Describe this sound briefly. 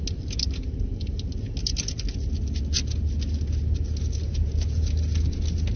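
Car driving slowly, heard from inside the cabin: a steady low rumble of engine and tyres, with scattered light ticks and rattles.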